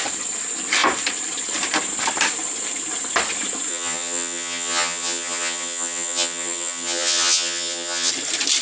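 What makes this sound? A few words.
knocking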